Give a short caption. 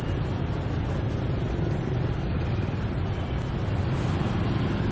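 Motorbike traffic stopped in a dense crowd: a steady low rumble of idling engines, with horns beeping.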